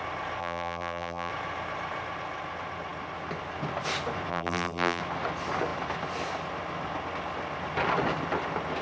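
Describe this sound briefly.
Daewoo 175 LCV tracked excavator's diesel engine running.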